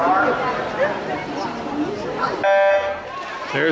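A swim-meet starting horn sounds once, a short steady beep of about a third of a second, signalling the start of a backstroke race. Spectators chatter throughout, with shouts just after the beep.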